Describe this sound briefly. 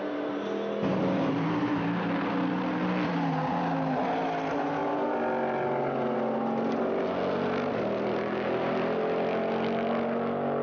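Toyota Supra GT300 race car's 3.4-litre V8 under hard acceleration. The engine note climbs in pitch through each gear and drops sharply at every shift, several times over.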